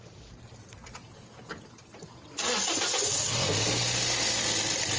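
Toyota Vios four-cylinder petrol engine cranked and catching suddenly about two and a half seconds in, then running steadily at idle. It is a restart after a part blamed for losing the spark when the engine is hot was replaced.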